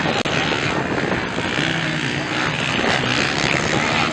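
Motocross dirt bike engines revving hard as the bikes race, with a brief dropout in the sound about half a second in.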